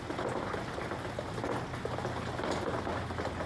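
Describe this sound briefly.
Steady rain falling on wet brick pavers and garden leaves, with many close individual drops tapping.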